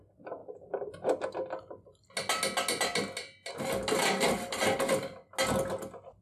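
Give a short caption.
Parts of a rusty antique sheet-metal kitchen scale being handled and taken apart by hand: scattered light metallic clicks and knocks.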